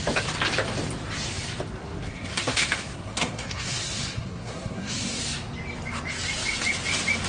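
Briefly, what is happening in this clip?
Rustling, scraping and knocking as a wooden crate and a plastic bag of junk are pulled off an old amplifier.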